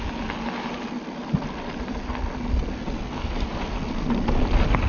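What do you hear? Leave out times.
Mountain bike riding over a dirt track at night: a deep rumble of wind buffeting the handlebar-mounted camera's microphone and tyre noise, with scattered knocks and rattles from the bike.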